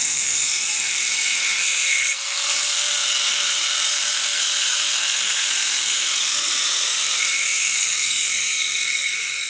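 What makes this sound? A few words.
angle grinder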